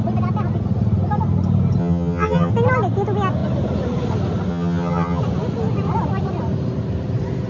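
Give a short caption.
Steady rumble of passing road traffic, with people talking close by.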